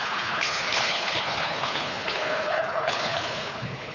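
Inline hockey play in an echoing hall: skate wheels rolling on the wooden floor, with a sharp clack of a stick on the puck about half a second in, and voices calling.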